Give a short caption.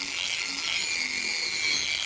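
Small handheld power tool spinning a sandpaper disc on a yellow backing pad against a wet plastic headlight lens, running steadily with a high-pitched hiss that shifts as the disc is pressed and moved: machine wet-sanding to cut away the lens's yellowed, scratched surface.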